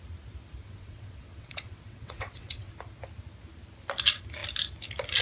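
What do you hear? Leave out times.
Dry cat treats rattling and clicking against the hard plastic of a Friskies treat-dispenser toy as a cat paws it and tips it over, in several bursts of sharp clicks.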